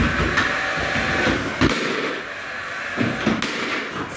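Light knocks and two sharp clicks from a cordless finish nailer being handled and fired into crown molding, the loudest click about two seconds in.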